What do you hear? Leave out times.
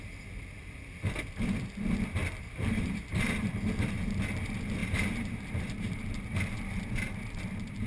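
Steady rush of airflow through the cockpit of a Schweizer 1-34 glider whose canopy is held partly open, on final approach.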